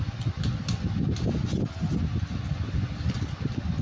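Fluttering rumble of moving air on the microphone, like a running electric fan, with a few faint light clicks as kittens scramble and wrestle on a plastic mat.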